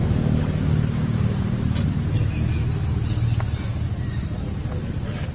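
A low, steady motor hum that slowly fades, with a few faint sharp clicks and light rustles in dry leaf litter.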